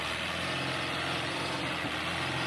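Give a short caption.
Diesel farm tractor engines running hard under heavy load, hauling high-piled sugarcane trolleys. The engine note steps to a different pitch several times.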